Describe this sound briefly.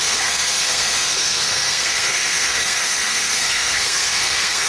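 Weidner dry steam cleaner jetting steam from its lance onto a forklift's wheel and steering parts: a loud, steady hiss with no breaks.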